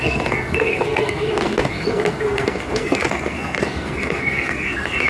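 Birds chirping and calling, with a lower wavering call underneath and many scattered sharp clicks and taps.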